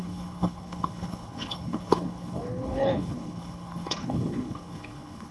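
Tennis ball struck with a racket during a rally: a sharp pop about two seconds in and a weaker one about two seconds later, with a short rising squeak between them. Wind rumbling on the microphone throughout.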